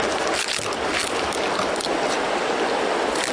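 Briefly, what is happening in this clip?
Shallow mountain river rushing steadily over stones.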